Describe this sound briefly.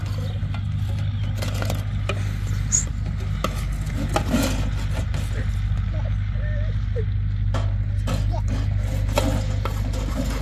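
A metal utensil scraping and tapping on a large metal griddle tray as flat cakes are turned, with occasional clinks of metal pots and lids, over a steady low hum.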